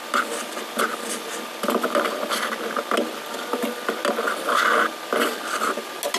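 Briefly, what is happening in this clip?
Metal ruler scraped across packed molding sand in a wooden flask to level it off, giving an irregular series of short gritty scrapes and light clicks.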